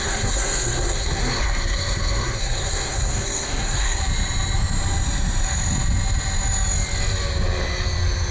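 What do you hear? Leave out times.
Electric 450-size RC helicopter (HK450GT on a 3S LiPo) flying: the motor and rotor whine rises and falls in pitch as it manoeuvres.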